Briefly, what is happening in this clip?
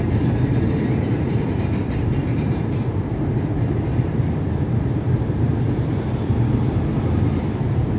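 Panasonic F-EY1511 ceiling fan running: a steady low hum and rush of the motor and turning blades.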